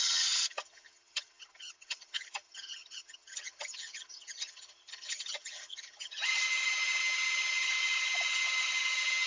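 A brief loud rush at the start, then scattered light knocks and clicks of barn wood frame pieces being handled on a table saw top. About six seconds in, a steady motor whine with a few fixed pitches starts and keeps running.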